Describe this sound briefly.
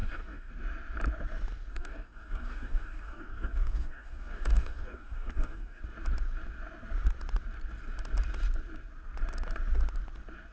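Skis scraping and chattering over chopped-up snow in uneven surges, with wind buffeting a GoPro's microphone in a low rumble, heard muffled through the camera.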